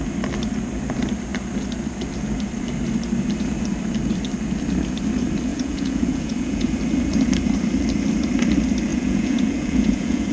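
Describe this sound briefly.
N-scale model freight train rolling along the layout track.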